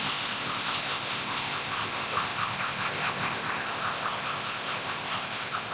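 Model train running on a layout: a steady rushing hiss of motor and wheels on the track, with light rhythmic clicking as the wheels cross the rail joints.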